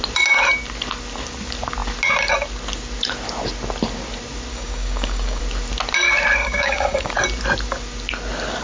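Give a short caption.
A metal spoon clinking and scraping against bowls, with close-miked chewing, as a person eats pap (fermented corn porridge) and beans. The clicks come in scattered clusters rather than a steady rhythm.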